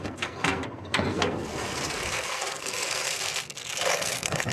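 Metal shovel scraping across a concrete path and scooping up piles of grass clippings, with several short clatters and knocks.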